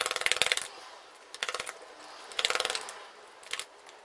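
Tarot cards being handled and laid out on a cloth-covered table: four short bursts of rapid papery clicking as cards are flicked off the deck and set down. The longest burst is at the start.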